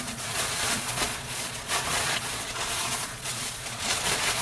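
Plastic freezer bags rustling and crinkling irregularly as small bagged portions of grape leaves are handled and packed into a larger freezer bag.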